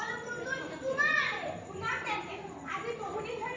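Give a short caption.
A young girl's high voice delivering dialogue in a stage play, with wide swoops up and down in pitch.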